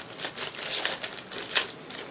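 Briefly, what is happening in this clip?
Clear plastic craft packaging crinkling and rustling in the hands: a run of faint, irregular crackles.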